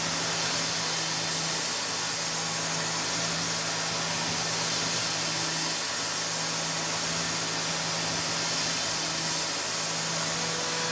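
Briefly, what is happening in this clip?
Tormach 770 CNC mill cutting a metal part with an end mill: a steady spindle hum under a continuous high hiss from the nozzle aimed at the cutter.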